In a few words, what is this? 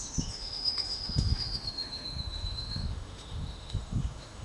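songbird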